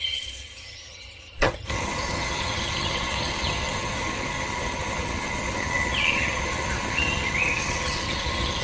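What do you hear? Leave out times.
Birds chirping over near quiet.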